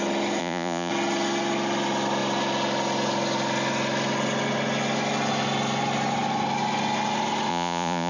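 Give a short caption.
Lifted mud truck's engine held at high, steady revs as its big mud tyres churn through a deep mud pit; the pitch stays level.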